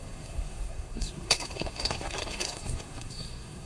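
A cluster of light clicks and clinks, from about a second in to near three seconds, as a weld mold and copper ground wire are handled against the top of a copper ground rod. A low steady hum runs underneath.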